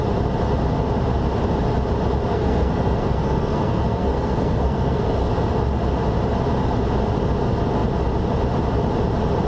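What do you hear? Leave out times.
Steady in-flight cockpit noise of a Socata TBM 850: its Pratt & Whitney PT6A turboprop engine and MT propeller running with airflow over the cabin, a constant drone with several steady tones in it.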